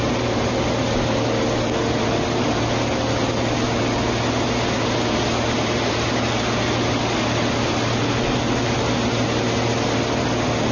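Steady rushing noise of gas burners and a hand torch in a glassblowing studio, with a low hum underneath; it holds even throughout, with no knocks or clinks.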